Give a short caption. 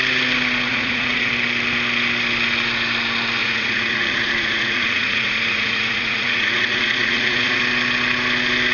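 An engine running steadily at a constant pitch.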